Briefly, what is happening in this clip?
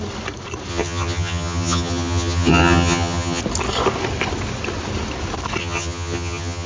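A person chewing mouthfuls of rice and vegetables eaten by hand, with small wet mouth clicks and smacks and a few louder bites.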